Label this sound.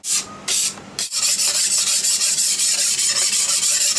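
sanding block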